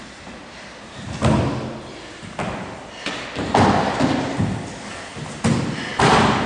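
Thuds of a choreographed stage-combat fight: feet and bodies hitting a studio floor as one fighter is taken down. About half a dozen sudden impacts, each echoing in the large hall, the loudest a little after six seconds in.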